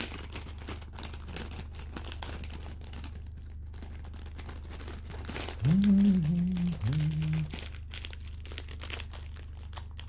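Plastic cellophane wrapper of a 1984 Topps baseball-card rack pack crinkling and crackling as fingers pick at it, trying to get a grip to tear it open; the tight wrap is hard to grab hold of. About six seconds in, a man gives a brief two-note hum.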